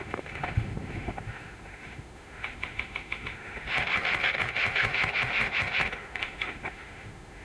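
Airsoft gun firing a rapid string of sharp shots, about seven a second, for roughly two seconds past the middle, over a background of distant shouting. A shouted voice is heard at the very start.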